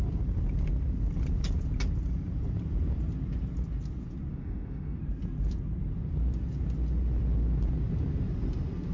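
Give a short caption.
Car being driven, heard from inside the cabin: a steady low rumble of engine and road noise.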